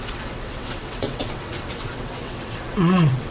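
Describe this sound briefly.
Cutlery clinking against plates as people eat.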